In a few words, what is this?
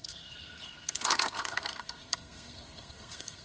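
bird trap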